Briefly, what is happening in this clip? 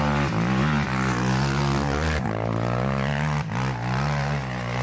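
Quad (ATV) engine revving up and down again and again as the rider spins and slides it through loose sand.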